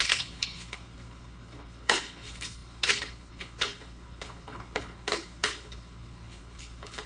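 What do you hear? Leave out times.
Socket ratchet clicking and metal tool clinks in irregular sharp bursts as the spark plugs are loosened and removed from a 1972 Johnson 6 hp outboard's cylinder head.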